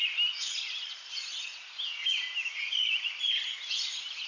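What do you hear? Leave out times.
Small birds chirping: a dense, continuous run of short, overlapping chirps.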